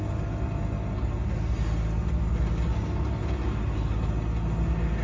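Steady low rumble of a vehicle engine heard from inside its cab.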